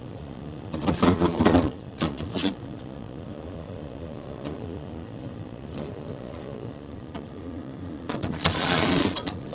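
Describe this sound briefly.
Bottles and cans being handled in a refrigerator's plastic crisper drawer.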